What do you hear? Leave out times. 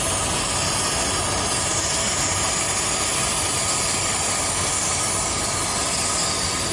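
Air plasma cutting torch on a motorized track carriage cutting through steel plate.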